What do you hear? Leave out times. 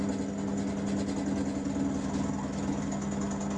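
Round-column mill-drill motor running with an end mill cutting steel.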